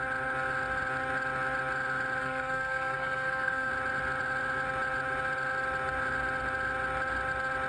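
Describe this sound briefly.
Drone's electric motors and propellers running steadily while it hovers, picked up by the camera on board: a constant whine made of several held tones that stay level throughout.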